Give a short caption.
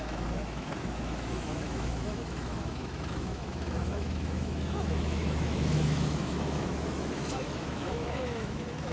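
A vehicle engine idling with a steady low hum, with faint talking in the background.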